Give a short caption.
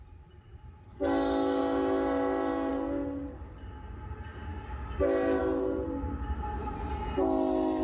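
Diesel locomotive's multi-note air horn blowing a series of blasts over a low rumble of the approaching train. There is a shorter opening blast.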